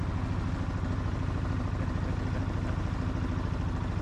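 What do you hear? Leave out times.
Small wooden boat's engine running steadily under way, a fast, even beat that does not change.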